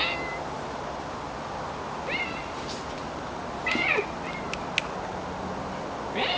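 Domestic cat meowing four times, short high calls about two seconds apart.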